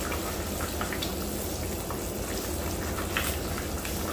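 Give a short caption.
Wooden spoon stirring a brothy stew in an enamelled cast-iron pot: faint wet sloshing with a few light taps, over a low steady hum.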